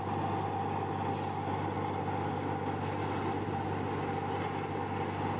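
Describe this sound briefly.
Diesel engine of a Plasser & Theurer track maintenance machine running steadily at close range, with a steady low hum and a held mid-pitched whine.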